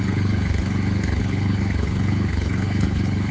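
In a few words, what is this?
carrier engine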